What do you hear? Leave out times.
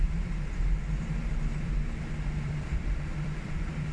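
Scania L94UB single-deck bus under way, heard from inside the saloon: its diesel engine's steady drone with road noise, the engine note shifting as the throttle changes.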